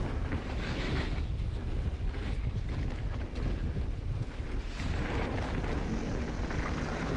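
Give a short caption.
Wind buffeting the microphone as a Commencal Meta AM enduro mountain bike descends a trail, with steady tyre noise on dirt and short knocks and rattles over bumps.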